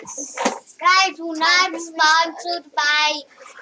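A child singing a few held notes, high-pitched, with no clear words.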